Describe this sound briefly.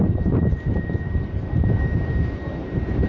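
Wind buffeting a phone's microphone: a gusty, uneven rumble, with a faint steady high tone running through most of it.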